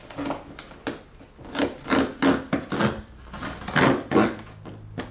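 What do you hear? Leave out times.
A box cutter slicing and scraping along packing tape and cardboard on a large shipping box, in a run of irregular rasping strokes.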